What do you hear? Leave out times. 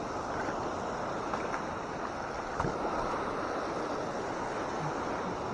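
Waves washing in over the shallows, mixed with wind rumbling on the microphone. The noise is steady.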